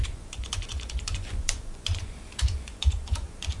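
Computer keyboard typing: a run of irregular keystroke clicks with short pauses, as a command line is edited in a terminal.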